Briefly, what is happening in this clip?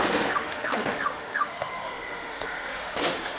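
A fireworks display.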